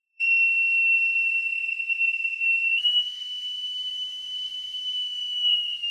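A loud, high whistle-like tone holds one steady note. It steps up slightly about halfway through and starts to slide down near the end.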